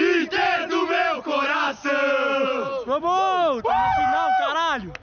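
A group of young men chanting and shouting together in a victory celebration, loud and close, in rhythmic shouted bursts that break off near the end.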